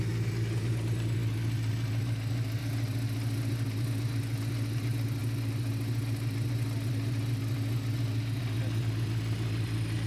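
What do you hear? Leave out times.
Idling of a 2013 Radical SR8's 2.7-litre Hayabusa-based V8, held at a steady idle while warming up and nearly at operating temperature.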